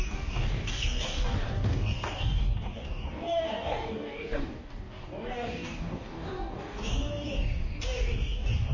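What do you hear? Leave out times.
Badminton rallies in a large, echoing gym hall: repeated sharp hits of rackets on shuttlecocks and footfalls on the wooden floor, with people talking throughout.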